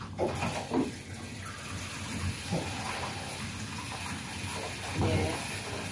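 Kitchen tap running steadily into a stainless steel kettle in the sink. The water comes on about one and a half seconds in, just after a couple of light knocks.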